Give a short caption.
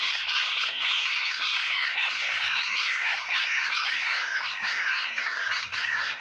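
White-browed crake calling: a loud, fast, dense chatter of overlapping arched notes that slowly drifts lower in pitch.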